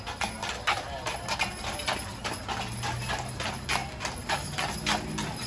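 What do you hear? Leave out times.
A horse's shod hooves clip-clopping steadily on the pavement as it pulls a carriage past.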